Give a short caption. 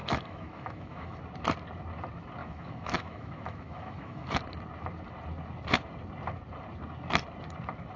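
Dishwasher wash cycle heard from inside the tub: a steady rush of spraying water.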